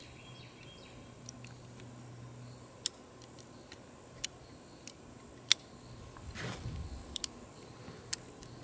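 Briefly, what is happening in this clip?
Heritage Arms .22 LR single-action revolver being loaded by hand with the hammer at its first (loading) click.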